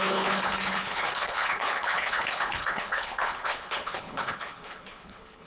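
A small audience clapping, thinning out and fading away over about five seconds.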